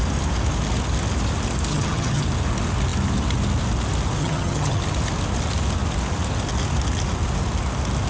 Tempelhofer Feld, Berlin, Deutschland - dry leaves in the wind, city hum
place revisited on a cold spring day, remains of snow all around, constant wind from the north amplifies the city hum, dry leaves and branches of poplar trees.
(SD702, Audio Technica BP4025)
Berlin, Germany